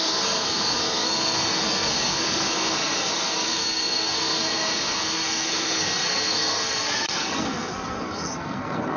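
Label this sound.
RC helicopter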